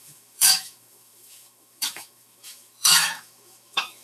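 Spatula scraping and knocking against a 14-inch Lodge cast iron wok while tossing stir-fried rice: four separate strokes, the third the loudest.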